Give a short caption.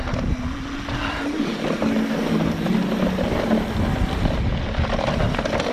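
Wind buffeting the microphone over the rumble and rattle of a mountain bike's tyres and frame running down a dry, rocky dirt trail.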